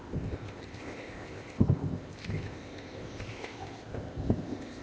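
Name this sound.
fireworks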